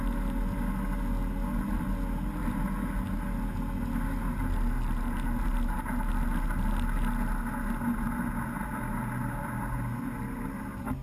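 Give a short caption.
Small outboard motor running at speed on a flat-bottom tunnel-hull skiff, over the rush of water from the wake. The engine pitch wavers as the boat turns.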